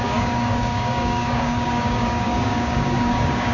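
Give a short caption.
Steady mechanical drone with a few constant tones and a low rumble, as from a fan or motor running nearby.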